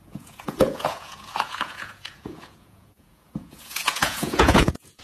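A shoe stepping on and crushing something soft on a hard tiled floor: a few short squishing crunches, then a loud, longer crunching squish about four seconds in.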